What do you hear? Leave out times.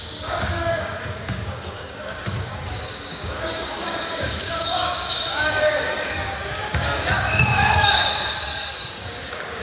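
A basketball bouncing on a hardwood gym floor, with players calling out.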